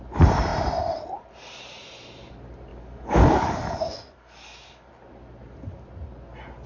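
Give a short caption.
A man breathing hard through a set of push-ups.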